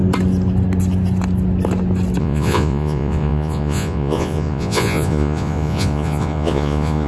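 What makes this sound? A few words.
tennis racket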